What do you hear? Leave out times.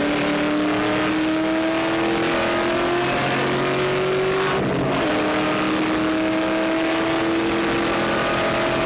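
Supercharged Shelby GT500 V8 with long-tube headers at full throttle, heard from inside the cabin, its note climbing steadily in pitch.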